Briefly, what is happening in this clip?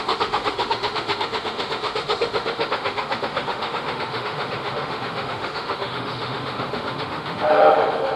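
Steam locomotive hauling a train away, its exhaust chuffs coming in a fast, steady rhythm and slowly fading.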